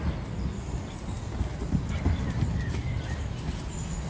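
Hooves of several horses walking and trotting over grass turf: faint, dull, irregular thuds.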